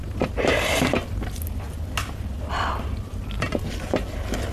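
Bare hand mixing rice with curry in a metal plate: soft squishing and rustling, with a few light clicks of fingers against the metal.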